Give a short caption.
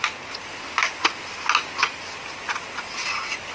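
Small plastic clicks and taps from a drone's handheld remote controller being handled, thumbs on its sticks and buttons.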